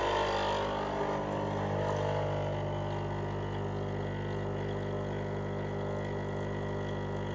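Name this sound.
espresso machine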